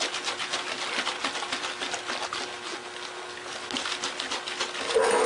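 Gasoline sloshing inside a plastic lawnmower fuel tank as it is shaken hard and fast to loosen grass and debris, in rapid rhythmic strokes that die away about three seconds in. A single sharp click follows about three and a half seconds in.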